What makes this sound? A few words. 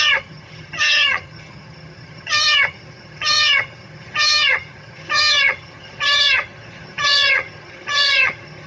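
kitten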